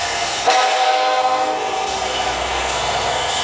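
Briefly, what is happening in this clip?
A Union Pacific SD70ACe's Nathan Airchime K5LLA five-chime horn sounding five loud blasts.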